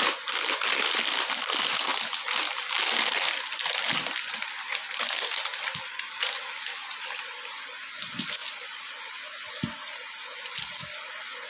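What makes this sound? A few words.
plastic packaging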